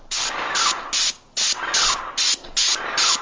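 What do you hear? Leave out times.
Paint sprayer spraying trim boards.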